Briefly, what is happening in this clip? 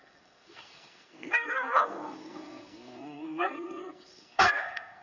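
A young American Staffordshire Terrier puppy squaring off with a small kitten.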